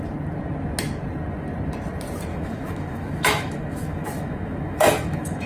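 Small round metal shoe-cream tins being handled: a faint click about half a second in, then sharp metallic clinks as a tin is opened and its lid handled, the loudest three close together in the last two seconds.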